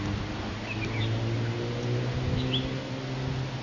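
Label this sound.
traffic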